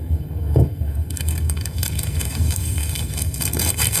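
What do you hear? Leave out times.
A pan knocking against the rim of a ceramic bowl about a dozen times while noodles are tipped in, each knock ringing briefly.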